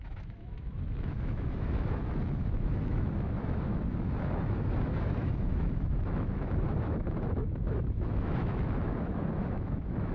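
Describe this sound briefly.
Commencal Meta SX mountain bike rattling and rumbling at speed down a loose, rocky trail, its tyres crunching over stones with frequent knocks, under heavy wind rush on the camera microphone.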